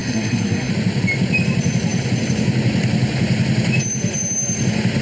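Engines of motorcade vehicles running as they pass slowly at close range: a loud, steady low rumble.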